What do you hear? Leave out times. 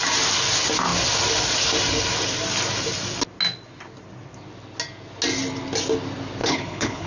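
Ground tomatoes sizzling in hot oil with fried onions in a steel pot, stirred with a metal slotted spatula that scrapes and clicks against the pot.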